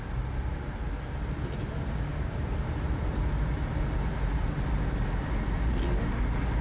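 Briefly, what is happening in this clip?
Car driving on the road, heard from inside the cabin.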